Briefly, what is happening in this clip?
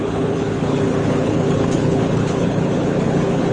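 Walk-behind gas snowblower engine running steadily while it throws snow.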